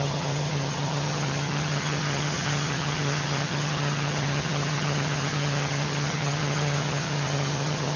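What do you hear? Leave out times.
Engine and propeller of a single-engine light aircraft, a loud steady drone with rushing air, heard from inside the cockpit.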